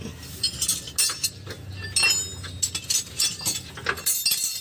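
Metal hand tools (sockets, wrenches and a ratchet) clinking against each other and the ground as they are rummaged through and picked up: a quick, uneven series of sharp metallic clinks.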